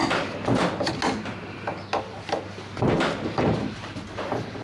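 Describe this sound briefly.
Irregular clicks and knocks of hand tools and small metal parts handled on a workbench while a throttle body is taken apart.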